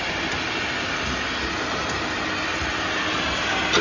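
Double-head powder filling machine and its can conveyor running, a steady mechanical noise, with a sharp click near the end.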